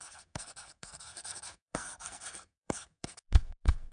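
Pen scratching on paper in a run of quick separate writing strokes, then two louder taps near the end, after which it stops dead.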